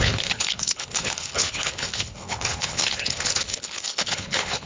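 Plastic instant-noodle packaging and seasoning sachets crinkling and tearing, a dense run of quick crackles, as the sachets are opened and emptied.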